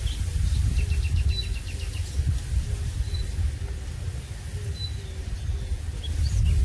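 Wind rumbling on the microphone, with small birds chirping: a quick run of short high chirps about half a second in, and a faint chirp repeating every second or so.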